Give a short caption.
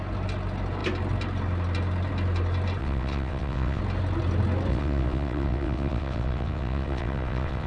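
Hydraulic excavator's diesel engine running steadily, heard from inside the operator's cab.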